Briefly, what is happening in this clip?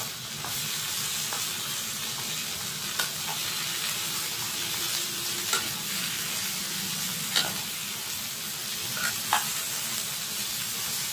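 Strips of bottle gourd sizzling steadily in hot oil in a pan while being stir-fried with a wooden spatula, with scattered light clicks of the spatula against the pan.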